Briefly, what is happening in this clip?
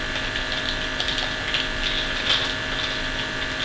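Steady electrical hum with a few faint high steady tones, broken only by a few faint soft clicks.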